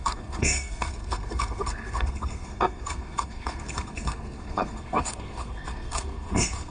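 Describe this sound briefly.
Chef's knife mincing garlic cloves on a wooden cutting board.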